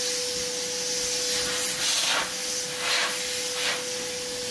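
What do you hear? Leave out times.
Barber's hair-vacuum hose running with a steady hum and hiss as it sucks cut hair off the head.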